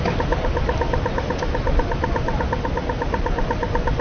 Civie Cintre Queen St Auckland city
Traffic light signal